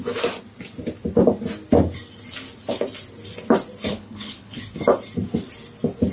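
Wooden rolling pin rolling out paratha dough on a steel plate: irregular soft knocks and rubs as the pin moves back and forth, the loudest knock about one and a half seconds in.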